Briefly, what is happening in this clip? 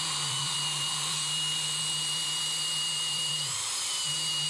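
Brushless cordless drill spinning a 3-inch wire brush inside a Superduty Dana 60 axle tube, scouring out rust, the drill working under heavy load.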